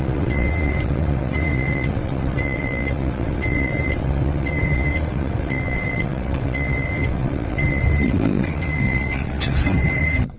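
Swift Dzire's in-cabin reverse-gear warning beeps, a high beep repeating about every two-thirds of a second over the low hum of the running car: reverse is engaged. The beeps stop near the end.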